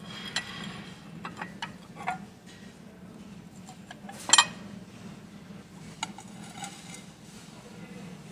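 Ceramic dinner plates clinking against each other as they are picked up and set down: a few light clinks, the loudest a quick double clink about four seconds in. A steady low hum runs underneath.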